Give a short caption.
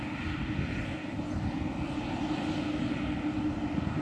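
Airliner engines running with a steady roar and whine, slowly growing louder.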